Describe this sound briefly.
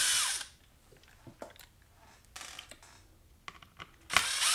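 Small electric screwdriver driving screws in two runs.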